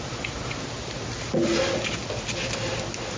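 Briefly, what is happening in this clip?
Soft handling sounds of paper crafting: a brown paper bag and lace trim being pressed down, lifted and bent, giving scattered light taps and paper rustles.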